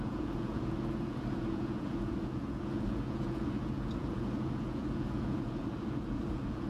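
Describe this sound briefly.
A car driving steadily, heard from inside the cabin: an even drone of tyre, road and engine noise with a deep rumble, and a few brief ticks.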